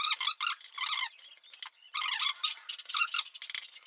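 Utility knife blade cutting through a plastic can lid in a series of short, high-pitched strokes.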